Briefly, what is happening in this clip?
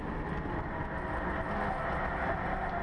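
Alfa Romeo 164 race car's engine at full effort on a circuit, heard from inside the cabin. Its pitch climbs and drops back several times as it revs up and comes off the throttle, over a steady low rumble.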